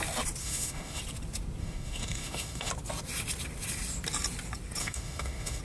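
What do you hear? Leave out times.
Small clicks and scrapes of a screwdriver prising the locking tab of the camshaft position sensor's plastic three-pin plug, and of gloved hands working the plug free.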